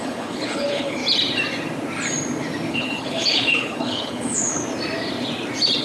In the small center of Sainte-Marie-de-Ré, sparrows are singing and trying to seduce. The street is completely overwhelmed by their presence. During the recording, the bell, ringing 8:30 pm.